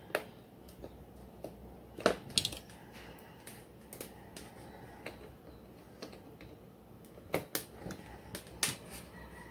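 Scattered sharp clicks and light rattles of wire leads and small plastic connectors being handled and plugged onto an air conditioner's universal control board as the temperature sensor is connected. There is one louder click about two seconds in and a few more near the end.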